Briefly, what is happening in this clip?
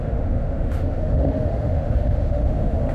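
Steady rumble of road traffic, even in level with no distinct events.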